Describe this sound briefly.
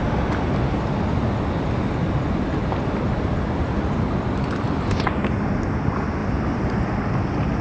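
Steady outdoor rush of city noise.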